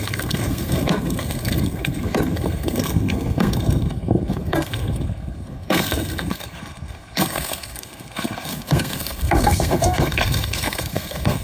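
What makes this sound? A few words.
hammer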